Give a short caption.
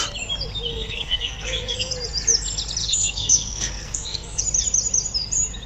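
Small birds chirping and trilling, faint, over a low outdoor rumble.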